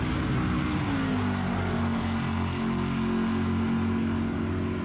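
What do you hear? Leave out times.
Loud car engine at high revs.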